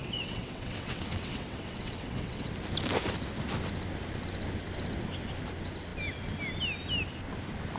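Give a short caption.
Wild grassland ambience: an insect chirping in a steady, even rhythm throughout.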